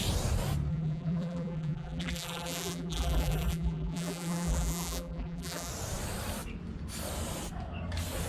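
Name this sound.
spray paint can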